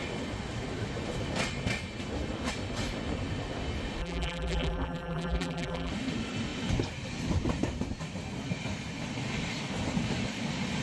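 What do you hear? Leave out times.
Passenger train running at speed, a steady rumble with wheels clacking over the rail joints.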